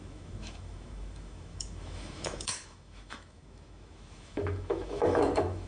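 Wheeled mosaic nippers cutting glass tesserae: a few sharp snaps and clicks, then a louder cluster of clicks and rattles near the end as the small cut glass pieces are handled.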